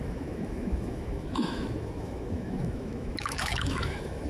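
Small splashes and drips of shallow seawater as a hand gropes among rocks in the water, with one splash about one and a half seconds in and a quick run of splashes and drips a little past the middle, over a low steady rumble.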